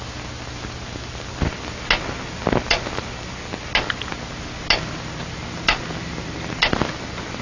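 Mechanical metronome ticking, about one sharp tick a second, starting about one and a half seconds in.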